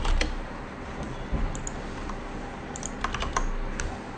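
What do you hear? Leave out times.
Computer keyboard typing: scattered short bursts of keystrokes and clicks.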